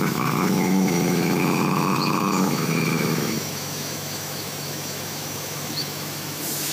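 A cat's low, drawn-out growl lasting about three and a half seconds, then stopping: a warning to another cat in a standoff.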